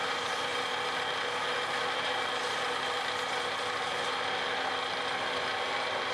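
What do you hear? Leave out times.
Wood lathe motor running with a steady whine as a turned wooden sofa leg spins against folded sandpaper, which adds a hiss.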